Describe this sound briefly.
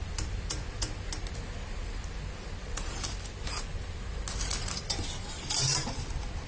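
Small irregular clicks and scratches of a mechanical pencil and steel ruler being handled on padded fabric, with fabric rustling.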